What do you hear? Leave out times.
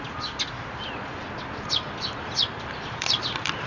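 Eurasian tree sparrows chirping, many short chirps one after another.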